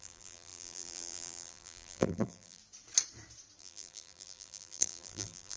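Olive oil pouring softly from a bottle into a glass jar, then a loud knock about two seconds in and a few light clicks of a knife blade against the glass jar.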